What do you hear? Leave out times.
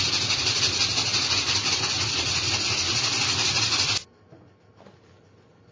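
Pressure cooker venting steam.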